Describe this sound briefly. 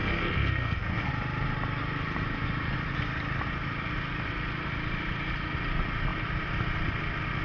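Honda motor scooter's small single-cylinder engine running steadily on the move, with wind and road noise.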